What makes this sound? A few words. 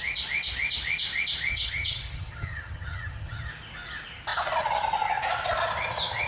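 wild turkey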